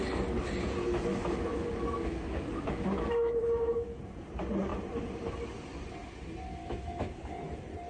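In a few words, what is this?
train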